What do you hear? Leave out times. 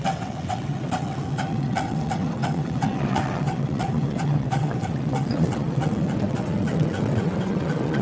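Metal clinks, knocks and rattles from the pin and safety chains of a ride-on scale railroad car's coupling as it is worked loose by hand.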